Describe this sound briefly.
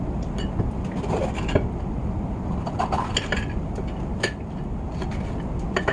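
Kitchen knife cutting a green bell pepper on a ceramic plate: crisp slicing strokes and clicks of the blade against the plate.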